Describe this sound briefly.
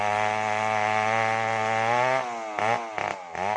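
Large two-stroke chainsaw cutting through a felled mahogany log at high revs, its engine note wavering under load.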